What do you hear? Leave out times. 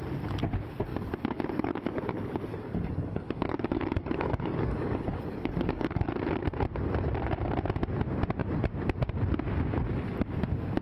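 Aerial fireworks display: shells bursting one after another in many sharp bangs over a continuous rumble.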